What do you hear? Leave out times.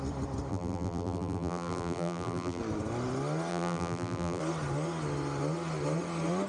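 Snowmobile engine running under way, revving up and down again and again as the throttle is worked.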